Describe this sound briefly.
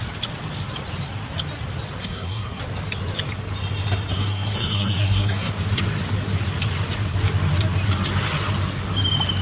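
Outdoor ambience of wild birds and insects: rapid high-pitched chirping throughout.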